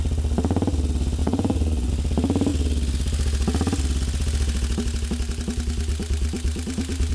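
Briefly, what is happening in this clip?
A 1927 Sunbeam race motorcycle approaching from a distance, its engine growing steadily louder.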